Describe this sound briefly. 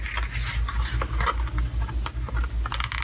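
Metal tweezers clicking and tapping against cardstock as stamping masks are peeled off, with short rustles of paper as the card is handled. A steady low hum runs underneath.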